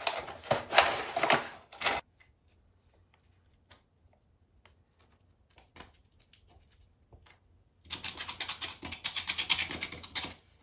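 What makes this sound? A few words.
vacuum cleaner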